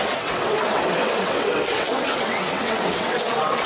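Low, repeated cooing bird calls over a soft murmur of voices, with a few light clicks.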